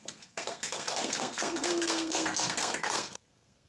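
A small audience clapping for about three seconds, cut off suddenly.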